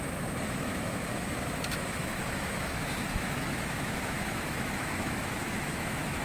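Steady rush of a fast mountain river pouring over rapids and boulders, with a thin steady high tone above it.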